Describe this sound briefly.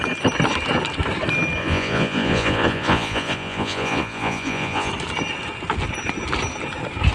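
Bullock team's hooves and a wooden plough scuffing and scraping through dry tilled soil in an uneven patter of short clicks and scrapes. Faint high ringing tones come and go over it.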